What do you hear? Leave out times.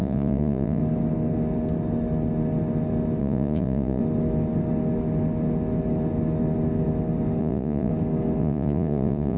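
Airbus A320 jet engine heard from inside the cabin in flight: a steady, loud drone with an unchanging set of humming tones over a rush of noise.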